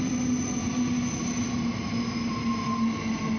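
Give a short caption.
Electric suburban train approaching along a curve.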